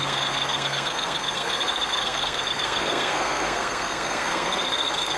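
An insect trilling in rapid high-pitched pulses over a steady hiss of outdoor background. The trill stops a little past the middle and starts again about a second and a half later.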